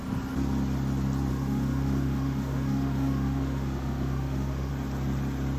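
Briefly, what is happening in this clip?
Small open motorboat's engine running under way, with the wake churning behind.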